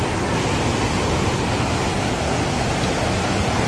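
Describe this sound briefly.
Niagara Falls on the US side: a steady, unbroken rush of falling water.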